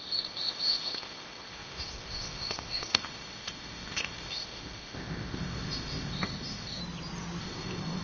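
Small garden songbirds calling: a quick run of repeated high notes at the start, then short high whistled notes, with a few sharp clicks in between. A low steady drone comes in about five seconds in.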